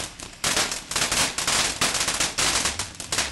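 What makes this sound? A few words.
firework fountain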